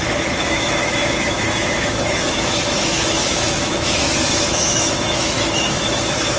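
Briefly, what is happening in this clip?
Workshop machinery running steadily, a continuous mechanical noise with a constant whine on top.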